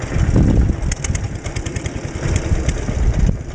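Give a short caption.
Trusty garden tractor's 5.5 hp JAP single-cylinder four-stroke engine running steadily while pulling a plough.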